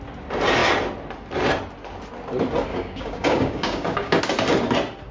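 Rigid clear plastic clamshell packaging being handled and pried apart, crackling and knocking in several short irregular bursts.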